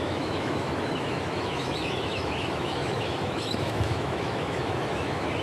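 A steady rush of background noise with many small caged birds chirping and calling over it.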